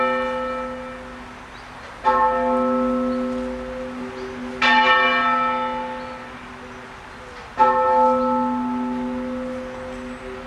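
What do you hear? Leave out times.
A single church tower bell tolling half-muffled, a funeral knell.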